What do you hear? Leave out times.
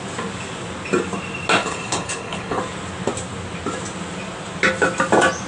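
Stainless steel bowl and wooden spatula knocking and scraping against metal while thick batter is tipped out into a cooking vessel.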